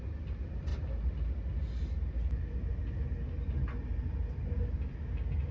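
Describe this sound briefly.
Passenger train carriage running along the track, heard from inside the cabin: a steady low rumble with faint clicks now and then.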